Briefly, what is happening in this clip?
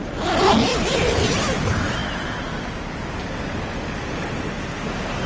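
Wind and small waves washing onto a gravel lakeshore: a steady rushing noise.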